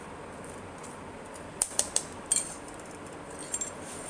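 A steel spoon and stainless-steel mesh strainer clinking against a steel pot while jamun pulp is strained: a quick cluster of sharp metal clinks a little under two seconds in, two more shortly after, and a few fainter ones near the end.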